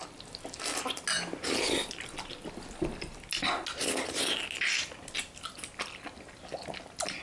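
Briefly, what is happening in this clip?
Eating a chicken curry and dal meal: cutlery clinks and scrapes against a plate, with chewing, as short irregular clicks.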